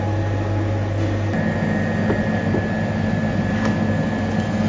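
Steady mechanical hum of kitchen equipment such as ventilation and appliances. About one and a half seconds in it gives way to a rougher hum with a faint high whine.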